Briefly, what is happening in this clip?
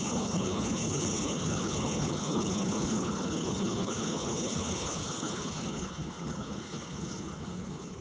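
Boeing 737-800's CFM56-7B jet engines running at low taxi power as the airliner rolls away after landing.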